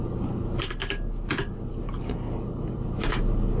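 Computer keyboard keys clicking in a few scattered keystrokes, some in quick pairs, with gaps of up to a second between them, as a misspelled word is deleted and retyped.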